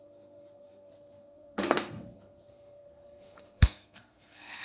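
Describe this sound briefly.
Quick, soft paintbrush strokes sweeping sawdust across a milled wooden board on a CNC router bed, over a faint steady hum.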